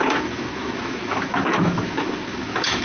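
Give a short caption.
Scattered clicks and metal knocks of a tie-down strap and its buckle being worked through a pressure washer's wheels and hooked onto an iron bracket, over a steady low hum. The knocks come in small clusters.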